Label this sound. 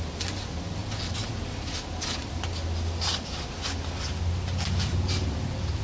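foam handling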